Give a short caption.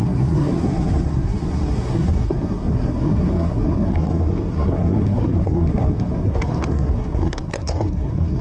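Road bicycle being ridden at speed.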